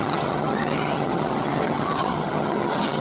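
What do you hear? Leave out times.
Passenger train carriages rolling slowly past.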